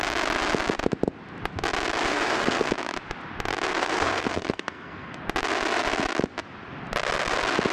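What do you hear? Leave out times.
Fireworks.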